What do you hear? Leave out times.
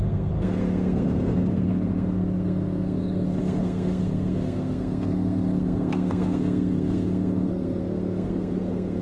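Boat engine running at a steady speed, with a few faint knocks and clicks of dive gear.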